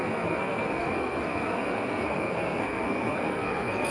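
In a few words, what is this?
forest ambience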